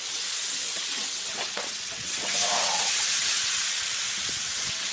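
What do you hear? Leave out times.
Pieces of carp frying in oil and turmeric gravy in a metal wok, sizzling steadily, with a steel spatula scraping and clicking against the pan as the fish is stirred.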